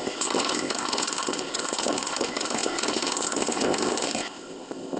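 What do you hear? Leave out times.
Wooden mallet striking a steel chisel cutting into a wooden block, in rapid light taps.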